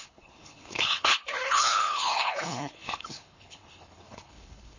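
Dog vocalizing: a drawn-out, wavering whine-like cry that drops in pitch at its end. It is preceded by a couple of sharp knocks about a second in.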